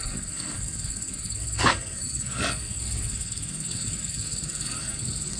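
Summer insects chirping in the grass: a steady high buzz with a pulsing chirp repeating about three times a second. Two brief sharp noises break in around one and a half seconds in.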